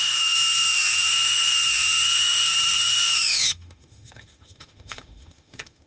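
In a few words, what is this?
drill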